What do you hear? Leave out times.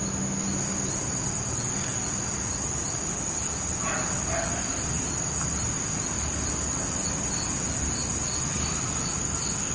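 Steady, unbroken high-pitched insect trill.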